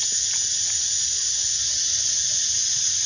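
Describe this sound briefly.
Steady, high-pitched drone of an insect chorus, continuous and even throughout with no breaks.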